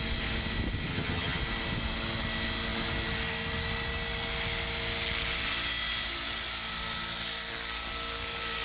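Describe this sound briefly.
Electric Chaos 450 PRO radio-controlled helicopter in flight.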